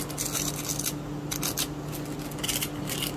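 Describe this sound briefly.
Nail transfer foil being pressed and rubbed onto fingernails: crinkling foil and many small clicks of long nails against the foil and each other, with a steady low hum underneath.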